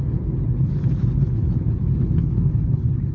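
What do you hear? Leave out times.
Road noise heard from inside a moving car: a steady low rumble of engine and tyres.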